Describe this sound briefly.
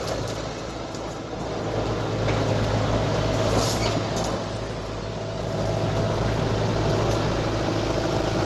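Komatsu D31P-18 crawler dozer's diesel engine running as the machine is worked, its sound swelling and easing several times, with a few sharp knocks along the way.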